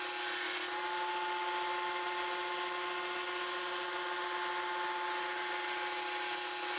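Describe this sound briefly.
Knife-making belt grinder running steadily while a knife blade's bevels are ground against the abrasive belt.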